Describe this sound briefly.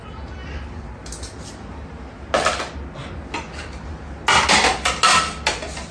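Kitchenware clinking as tongs, a stainless steamer pot, a utensil holder and a plate are handled.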